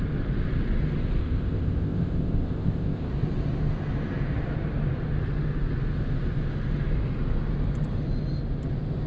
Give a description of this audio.
fahrt mit pkw durch autowaschanlage, soundmap nrw: social ambiences/ listen to the people - in & outdoor nearfield recordings